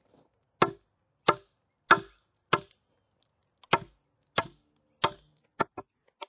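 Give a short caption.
Hand-forged bearded axe chopping into wood.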